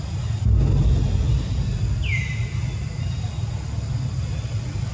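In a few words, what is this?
bird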